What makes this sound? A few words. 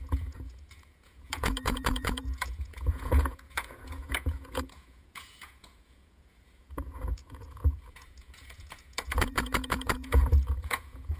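paintball marker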